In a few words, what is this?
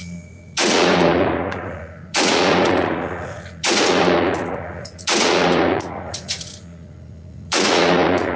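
rifle gunshots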